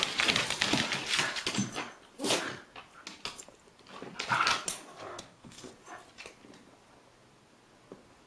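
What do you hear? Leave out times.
A corgi and a poodle play-fighting: irregular bursts of dog play noises and scuffling, with claws clicking on a hardwood floor. The bursts come in clusters.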